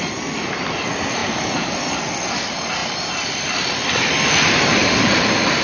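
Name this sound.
wind and surf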